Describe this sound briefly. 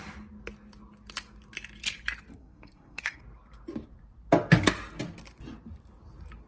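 A utensil repeatedly clinking against a glass bowl while cooked barley rice and egg are mixed in it.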